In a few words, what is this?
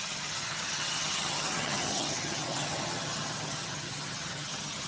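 car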